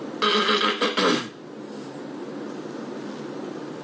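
A man's short laugh, a quick run of voiced pulses about half a second in that lasts about a second, over a steady low background hum.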